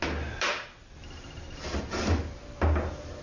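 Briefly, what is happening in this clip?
Metal transmission parts being handled on a workbench.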